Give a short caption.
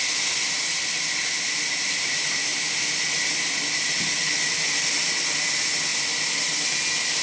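Industrial bandsaw mill running as its log carriage feeds an East Indian rosewood log through the blade: a steady, high-pitched sawing noise.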